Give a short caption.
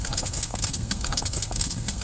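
Nenets hide-covered frame drum beaten with a stick in a fast, steady run of beats.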